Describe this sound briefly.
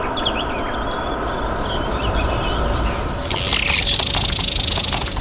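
Wild birds chirping and calling over a steady rushing background.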